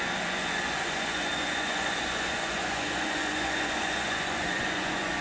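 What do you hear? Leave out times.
Hot-water carpet extractor running, its vacuum sucking steadily through the floor wand as the wand is drawn across the rug.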